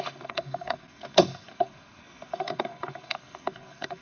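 Clicks and clatter of an AC manifold gauge set and its hoses being handled: a run of irregular hard taps and knocks, one sharper knock about one and a half seconds in.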